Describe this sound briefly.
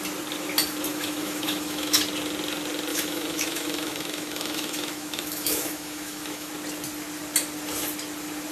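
Spoons clicking and scraping against soup bowls, one of them stainless steel, as two people eat, with scattered sharp clinks.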